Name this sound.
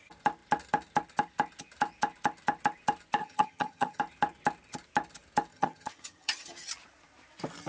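mortar and pestle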